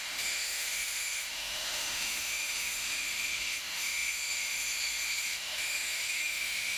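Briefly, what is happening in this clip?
Electric angle grinder cutting into steel, a steady high whine over the hiss of the disc on metal. The whine wavers slightly in pitch now and then.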